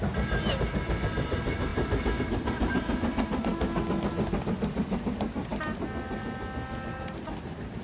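Steam train running, with a loud, fast pulsing beat of about five a second and several high ringing tones over it; the level eases slightly near the end.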